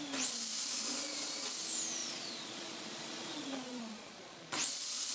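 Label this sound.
power saw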